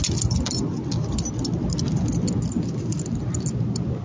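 Small metal clinks and jingles of a dog's collar hardware and leash clip as the dog moves, with one sharp click about a quarter second in.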